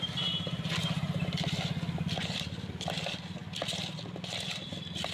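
A plastic spoon scraping and knocking against a plastic mug as chopped guava pieces are tossed with spices, in quick irregular clacks and scrapes. A steady low hum runs underneath.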